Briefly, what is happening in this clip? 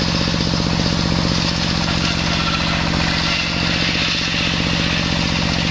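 Homemade table circular saw ripping a plank of waru wood, its drive running with a steady low drone.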